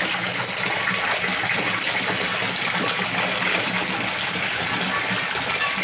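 Water jetting steadily from a pipe into a concrete fish tank, splashing onto the water's surface.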